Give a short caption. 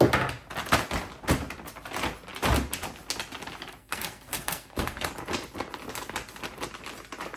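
A plastic filter patch bag crinkling and rustling quietly as moist sawdust substrate is emptied into it from a plastic bin and the bag is folded over. A few light knocks come through it.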